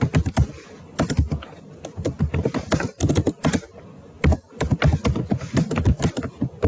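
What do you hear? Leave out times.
Typing on a computer keyboard: several runs of rapid key clicks broken by short pauses.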